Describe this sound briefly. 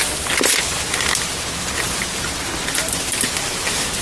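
Paper shopping bag rustling and crinkling as it is handled.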